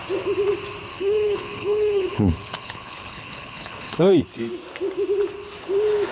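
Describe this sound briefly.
An owl hooting over and over, short low hoots coming in pairs and quick runs, over a steady high insect drone.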